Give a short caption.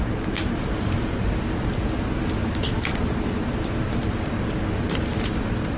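Trading cards being handled and sorted by hand.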